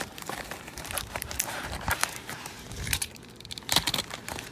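A plastic bubble mailer being pulled open and handled by hand: irregular crinkling and crackling with many sharp clicks and rustles.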